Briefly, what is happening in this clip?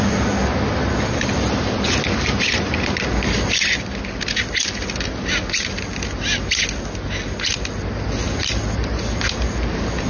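Fishing tackle being packed up, with one rod taken in off its rest.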